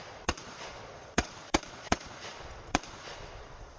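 Five shots from an MKA 1919 semi-automatic 12-gauge shotgun: one about half a second in, three in quick succession around one and a half to two seconds, and a last one near three seconds. Each report trails off in a brief echo.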